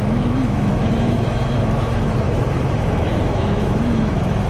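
Motorcycle riding at speed: engine running steadily under a constant rush of wind and road noise.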